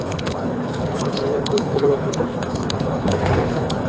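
Car in motion heard from inside the cabin: steady engine and road noise with a faint held hum, and many light, irregular clicks over it.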